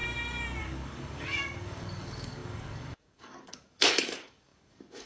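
A cat meowing: one long drawn-out meow, then a short rising meow about one and a half seconds in. A brief sharp noise follows near four seconds in.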